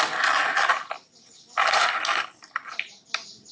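Plastic snack packet crinkling in two bursts as it is handled, followed by a few short sharp crackles.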